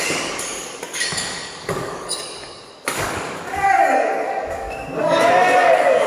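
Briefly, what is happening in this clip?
Badminton rally.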